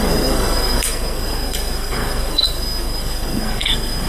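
A quiet, echoing room with four short, sharp clicks spaced about a second apart, over a faint steady high-pitched whine.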